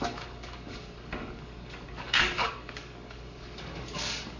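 Protective plastic film being peeled off a white body panel, in intermittent crackling, rustling pulls. The loudest pull comes about halfway through, and another near the end.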